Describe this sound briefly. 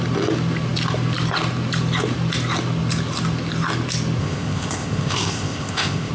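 A person biting and chewing hard frozen matcha ice: sharp, irregular crunches.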